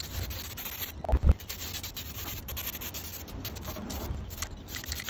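Aerosol spray paint can hissing in uneven bursts as dark grey paint goes onto a plastic car console part, with one loud knock about one and a half seconds in.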